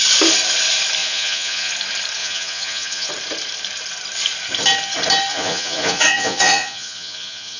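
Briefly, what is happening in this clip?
Onion-tomato purée frying in hot oil in an aluminium pot.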